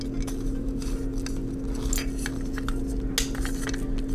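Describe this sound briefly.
Scattered light clicks and knocks of hard plastic as an opened Blythe doll head is handled and its eye mechanism worked by the pull string; the mechanism is sticking, its T-bar not turning over. A steady hum runs underneath.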